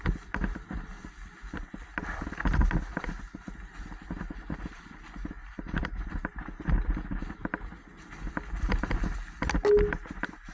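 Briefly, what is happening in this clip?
Mountain bike rattling and clattering over a rough dirt trail: irregular knocks and clanks from the frame and chain over bumps, with rumbling tyre and ride noise that swells and fades.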